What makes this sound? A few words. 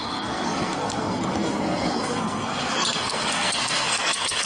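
ink line reel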